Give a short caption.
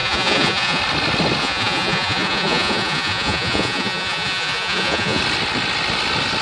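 Massey Ferguson 385 tractor's four-cylinder diesel engine running steadily under load as it pulls an 18-disc harrow through the soil.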